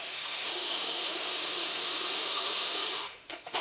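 Kitchen mixer tap running water into a stainless steel tray in the sink, a steady rush that is shut off abruptly about three seconds in, followed by a few short clicks.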